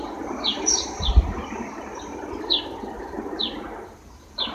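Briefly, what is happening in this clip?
House sparrows chirping.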